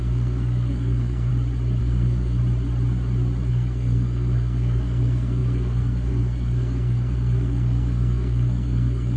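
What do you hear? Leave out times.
Steady low hum with a slight regular waver and a faint hiss above it.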